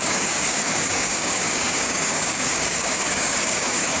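Waterfall: a tall cascade of water falling down a rock face, a steady rushing hiss that holds at an even level.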